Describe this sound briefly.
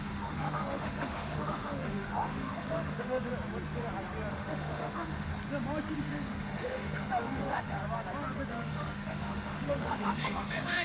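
Distant, indistinct voices of cricket players on the field over a steady low engine hum.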